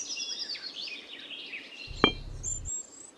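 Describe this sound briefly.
Miniature bricks set down on sand.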